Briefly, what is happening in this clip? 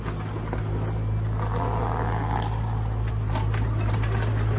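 JCB 8026 CTS mini excavator's diesel engine running steadily as the machine slews and tracks.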